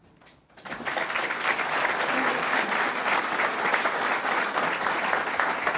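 Audience applauding, starting about half a second in and going on steadily.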